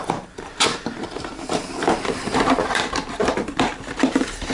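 Cardboard box being opened by hand: card scraping and rubbing as the flap is worked open, with several sharp clicks and snaps.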